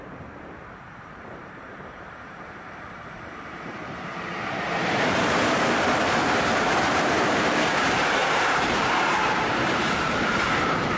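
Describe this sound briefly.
Freight train passing close by at speed: the wagons of a container train with tank containers run past with a steady loud rush and rattle of wheels on rail.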